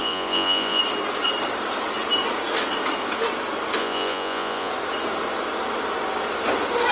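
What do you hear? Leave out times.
Earthmoving machinery working: an excavator, a tractor and dump trucks run steadily, with scattered metallic clanks and an intermittent high squeal.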